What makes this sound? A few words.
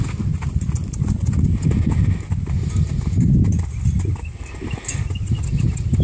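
horse hooves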